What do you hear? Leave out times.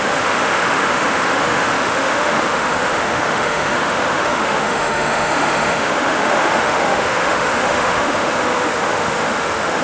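Steady road-traffic noise of vehicles moving slowly in a city street, an even rush of engine and tyre noise with no clear single event.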